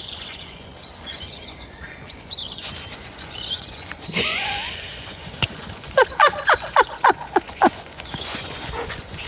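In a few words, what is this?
dog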